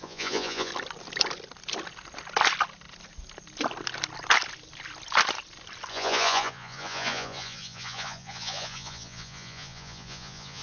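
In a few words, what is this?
water splashing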